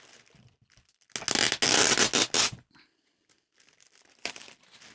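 Thin clear plastic yarn bag crackling loudly as it is pulled open, one burst of about a second and a half, with a few fainter rustles of the plastic near the end.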